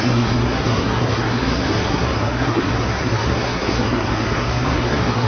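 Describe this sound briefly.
Audi B5 S4's 2.7-litre twin-turbo V6 idling steadily.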